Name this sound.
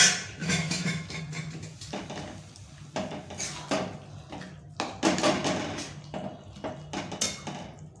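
ladle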